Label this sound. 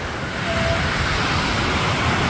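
stream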